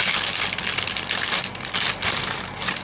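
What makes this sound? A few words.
plastic bag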